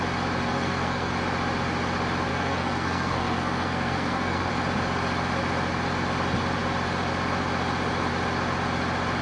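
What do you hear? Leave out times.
Heavy engine of a crane running steadily at an even, low pitch while it holds a suspended steel frame.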